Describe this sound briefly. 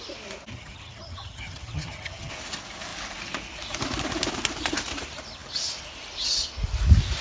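Domestic pigeon in flight: wing flapping.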